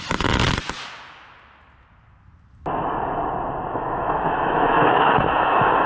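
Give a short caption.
Firecracker fuse hissing.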